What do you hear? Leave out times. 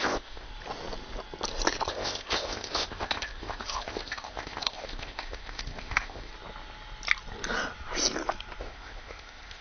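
Close-miked wet chewing and biting of soft braised large intestine.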